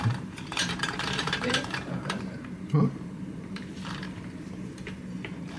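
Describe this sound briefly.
Clear plastic drum of a DoggyMan treat dispenser turned by hand, the dry treats inside clattering and tumbling with many small plastic clicks. No treat drops out, which the owner suspects is a factory defect.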